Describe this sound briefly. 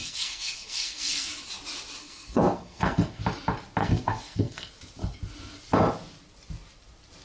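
Wooden rolling pin and crockery knocking and clattering on a wooden worktop.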